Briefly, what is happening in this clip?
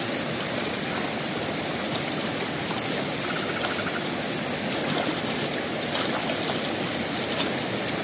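Shallow stream running steadily over rocks, with small, brief splashes now and then as a person sits, washes and moves about in the water.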